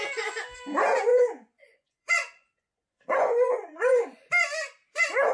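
Beagle baying with a string of short 'aroo' howls, each bending up and down in pitch, answered by a man's imitation howls.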